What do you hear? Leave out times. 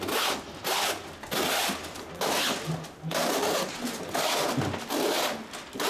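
8-mil security window film rustling and rubbing as it is unrolled down wet glass and pressed on by hand, in quick repeated swishes.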